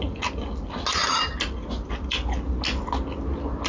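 Close-up eating sounds: a metal spoon clicking against bowls and chewing, with a short, louder slurp of stew broth about a second in.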